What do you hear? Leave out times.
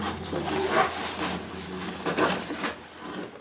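Hands handling packaging: paper, card and fabric dust bags rustling and rubbing as a wallet is unwrapped.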